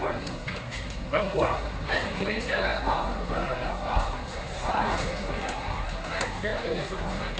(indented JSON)
{
  "title": "萬華夜市, Wanhua District, Taipei City - in the restaurant",
  "date": "2012-12-03 19:05:00",
  "latitude": "25.04",
  "longitude": "121.50",
  "altitude": "15",
  "timezone": "Asia/Taipei"
}